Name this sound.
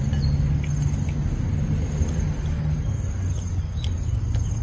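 insects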